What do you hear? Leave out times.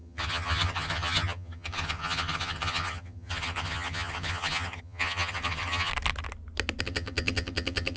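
Mechanical keyboard with stock (unlubricated) Akko V3 Cream Yellow linear switches being typed on fast: a dense stream of key clacks, broken by a few short pauses.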